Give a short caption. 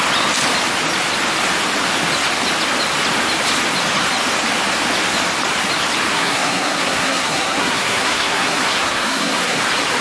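Steady rushing outdoor background noise, even throughout.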